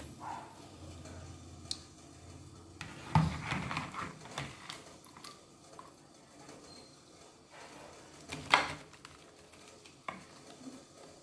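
Lychees being scooped out of a basin of water with a wire mesh strainer and tipped into a plastic colander: scattered knocks and clatters of fruit and strainer with some water splashing, the loudest knocks about three and a half and eight and a half seconds in.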